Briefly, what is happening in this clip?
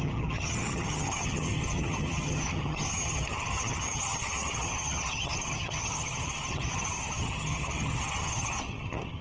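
Electric RC touring car driven by a Novak 13.5-turn brushless motor: a high whine that rises and falls as the throttle is worked, cutting out briefly a few times, over the rolling noise of its tyres on brick paving.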